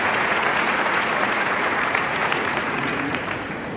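Audience applauding, the clapping fading away over the last second or so.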